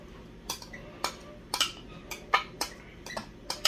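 A utensil clicking and scraping against the sauce container while sauce is scooped out and spread on a sub roll: about ten short sharp clicks at uneven intervals, a few close together near the end.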